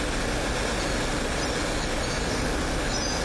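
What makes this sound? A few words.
rail vehicle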